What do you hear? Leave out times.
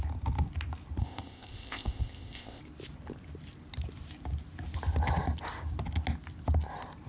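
An Akita dog gnawing a deer bone: irregular clicks, scrapes and crunches of teeth on bone.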